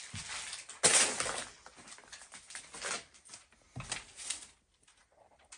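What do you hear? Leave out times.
Footsteps crunching and scuffing over debris on a littered floor, with dull thumps.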